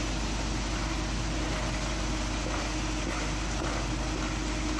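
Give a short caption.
Concrete mixer truck running steadily with its engine and drum going as it pours concrete down the chute.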